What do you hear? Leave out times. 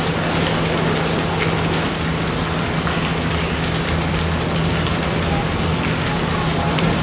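Steady hiss of running water in a zoo polar bear enclosure, with a low steady hum underneath and faint visitor voices.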